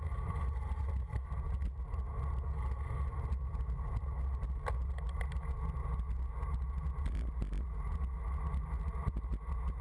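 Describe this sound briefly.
Steady, heavy low rumble of wind buffeting a moving camera's microphone, with road noise from a fast descent on asphalt.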